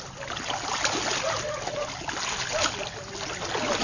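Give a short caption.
Shallow water splashing and sloshing irregularly as people wade and grope by hand for mud crabs.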